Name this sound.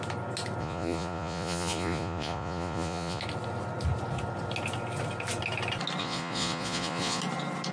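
spatula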